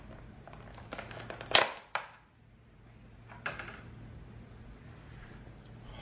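Clear plastic clamshell food container being unsnapped and opened: a cluster of crackling plastic clicks about a second in, the loudest snap near two seconds, and one more click near four seconds.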